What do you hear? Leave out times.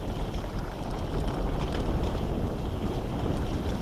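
Wind rushing over the microphone and mountain-bike tyres rumbling on a dirt trail at speed, with a couple of light clicks from the bike.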